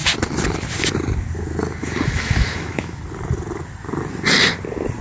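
Domestic cat purring steadily while being stroked by hand, with a brief louder noise about four seconds in.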